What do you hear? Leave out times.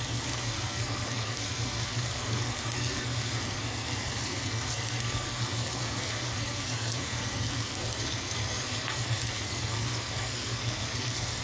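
Sliced bell peppers and onions sizzling steadily in a skillet, with a steady low hum underneath.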